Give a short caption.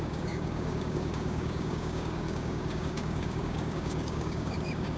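Tractor engine running steadily while driving.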